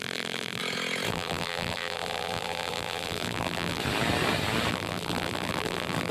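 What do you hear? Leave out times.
Two-stroke Stihl chainsaw running with its pitch rising and falling.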